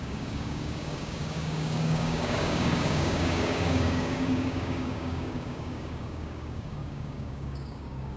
windy night at a terrace, Neuquén, Argentina
neuquén, wind, terrace, airplane, cars
20 January, 22:00